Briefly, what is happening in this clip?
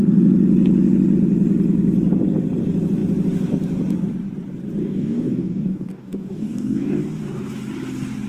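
Supercharged 5.4-litre V8 of a 2000 Ford SVT Lightning pickup revving up and easing off again and again as its rear wheels spin through donuts in snow.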